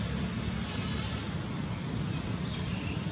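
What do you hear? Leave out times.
Steady low rumble of background traffic-like noise.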